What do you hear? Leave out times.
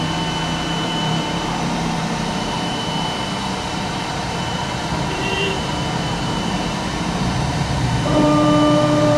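CNC router spindle running while carving a wooden panel: a steady whine of several tones over a hiss.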